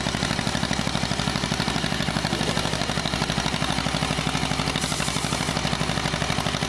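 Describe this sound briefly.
Antique John Deere two-cylinder tractor engine running steadily at pulling throttle, under load as it drags a weight-transfer sled.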